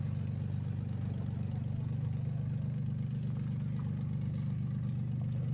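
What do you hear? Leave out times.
Demolition derby car engines idling, a loud, steady low rumble that holds unchanged.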